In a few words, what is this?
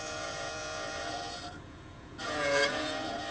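key cutting machine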